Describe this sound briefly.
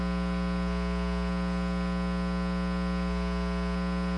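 Steady electrical mains hum with many evenly spaced overtones, unchanging throughout, and a few faint clicks.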